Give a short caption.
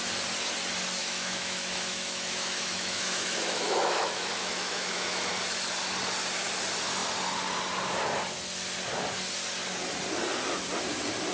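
Pressure washer running: a loud, steady hiss of the water jet on the car's mud-caked door panels and windows, over the pump's steady hum, with the spray note surging now and then as the jet moves across the panels.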